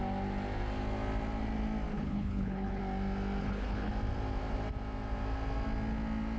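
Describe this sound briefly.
Kawasaki Ninja 650R's parallel-twin engine running under way at a steady cruise, mixed with wind and road noise.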